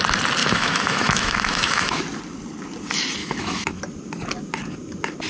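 Eggs and sliced potatoes sizzling and crackling in a skillet over a gas-canister camp stove, with a spatula scraping and stirring. The sizzle grows quieter about two seconds in, leaving a few scattered clicks.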